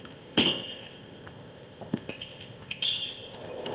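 Tennis rally on a hard court: racket strikes on the ball, three sharp hits spaced about a second apart, with fainter clicks between them. Crowd noise starts to swell near the end.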